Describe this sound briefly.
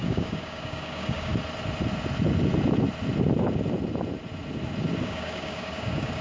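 Ford F550 bucket truck's 6.0L V8 diesel running.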